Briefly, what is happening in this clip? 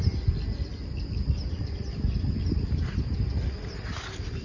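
Outdoor ambience: insects droning in a steady high tone, with a few short bird-like chirps and calls, over a constant low rumble.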